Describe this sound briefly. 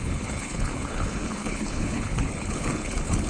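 Electric mountain bike rolling fast down a dirt singletrack: steady tyre and trail noise with wind on the microphone.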